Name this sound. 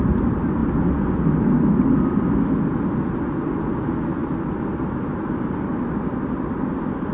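rumble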